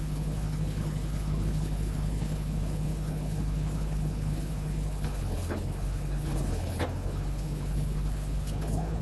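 Bulk feed truck's engine and feed-discharge machinery running with a steady mechanical hum, with two brief knocks about five and six and a half seconds in.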